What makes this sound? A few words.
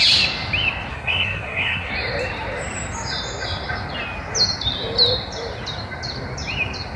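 birds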